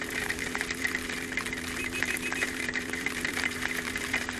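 Honda CBX 750's air-cooled inline-four engine running at a steady, unchanging pitch while riding, under a steady hiss of heavy rain and road spray.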